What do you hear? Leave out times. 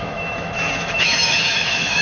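Diesel freight locomotive running as it pulls a train of freight cars slowly past, its engine growing louder as it nears.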